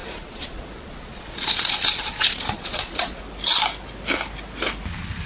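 Crunching bites and chewing of raw bitter melon: a run of crisp crackles starting about one and a half seconds in, the loudest crunch a little past the middle, then a few smaller crunches.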